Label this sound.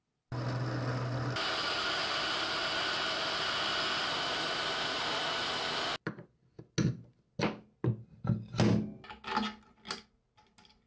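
machine and knocking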